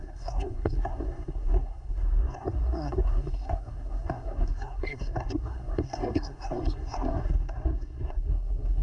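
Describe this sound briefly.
Underwater sound picked up by a speargun-mounted camera: a steady low rumble of water moving past the housing, with scattered crackling clicks throughout.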